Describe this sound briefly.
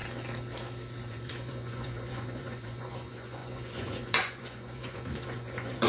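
Metal spatula stirring a simmering chicken-and-vegetable stew in an aluminium pan, with scattered sharp clinks against the pan's rim.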